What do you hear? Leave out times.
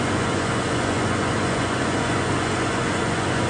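Sauer WP4205 B3-6 reciprocating gas booster compressor running steadily, a loud even machine hum.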